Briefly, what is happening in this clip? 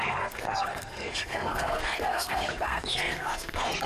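Ghostly horror whispering: breathy, unintelligible whispered voices running continuously, dense with hissing sibilants.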